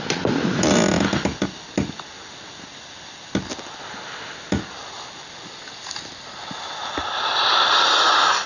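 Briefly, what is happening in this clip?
Handling noise on a wired earphone microphone: a cluster of clicks and rustling, a couple of single sharp clicks.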